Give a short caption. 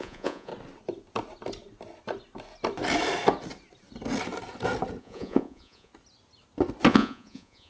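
Wooden panels of a small digging box being handled and screwed together with a hand screwdriver.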